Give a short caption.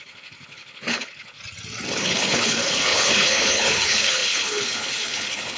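Shovel scraping and metal knocking as concrete mix is spread into the mould of a concrete block-making machine.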